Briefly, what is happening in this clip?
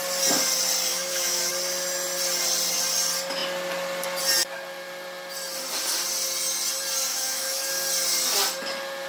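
A steady motor hum runs under bursts of scratchy rubbing on wood: a pencil tracing around a wooden template on bare boards.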